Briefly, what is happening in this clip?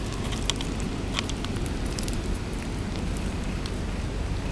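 Light, irregular clicks and scuffs of a Shiba Inu puppy's paws and claws on asphalt as it runs up and pounces at a foxtail grass stem, over a steady low rumble.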